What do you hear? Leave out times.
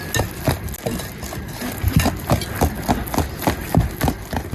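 Wire whisk beating thick cake batter in a glass bowl, its metal wires clinking against the glass in quick, irregular strikes.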